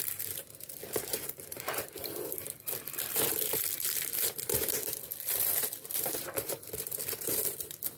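Clear plastic wrapping crinkling as hands pull at it around a cardboard cake box, in irregular crackles with a few sharper snaps.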